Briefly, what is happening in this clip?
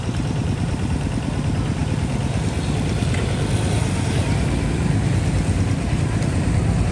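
Steady outdoor street noise: a continuous low traffic rumble with motorbikes passing now and then.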